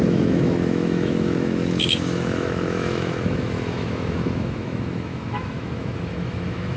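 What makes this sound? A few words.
scooter engine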